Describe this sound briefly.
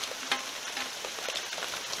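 Thunderstorm rain falling steadily.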